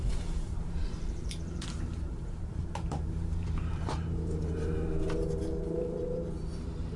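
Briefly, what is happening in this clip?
Atari 1050 circuit board and its metal shield being handled and set down on a workbench: scattered sharp clicks and knocks, over a steady low hum.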